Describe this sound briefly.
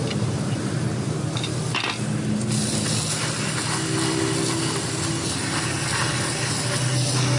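Pressure washer spraying a truck clutch pressure plate: the steady hiss of the water jet over the hum of the washer's pump.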